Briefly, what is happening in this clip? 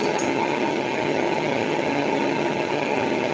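A steady low droning noise, like a running fan.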